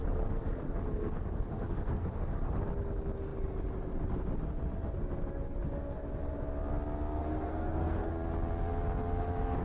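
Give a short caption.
Sport motorcycle engine pulling hard up through the revs.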